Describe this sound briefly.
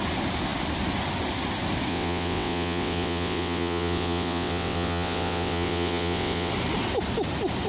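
Large waterfall rushing steadily over rock into a pool, a continuous even noise of falling water.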